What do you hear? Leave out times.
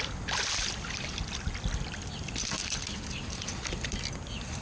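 A small fish is lifted from the water and landed on a kayak's plastic deck.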